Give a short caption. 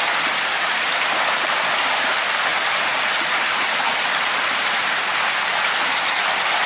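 Steady tropical downpour: rain falling evenly, with a few sharper drops standing out.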